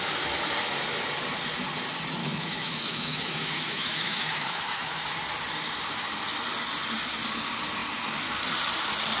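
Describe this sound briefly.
Battery-powered toy train running on plastic track: its small electric motor whirs steadily and its wheels rattle along the rails, the sound swelling and easing a little as it goes.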